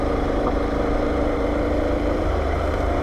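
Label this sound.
motorcycle engine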